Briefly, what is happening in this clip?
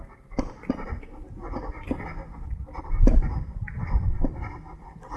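Rustling and irregular light knocks from a camera being carried on a walk, with footsteps on a paved path and swells of low wind rumble on the microphone.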